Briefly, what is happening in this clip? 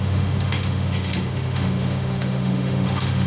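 A steady low mechanical hum, with a few light metallic clicks and taps as brake shoes are fitted by hand onto a tractor's drum-brake backing plate.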